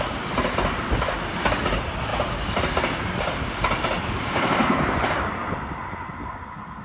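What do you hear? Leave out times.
Freight wagons rolling past on the rails: first a quieter low rumble.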